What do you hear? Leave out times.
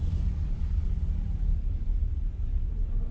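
Steady low rumble of a Renault car's engine and road noise heard inside the cabin while it drives slowly in traffic.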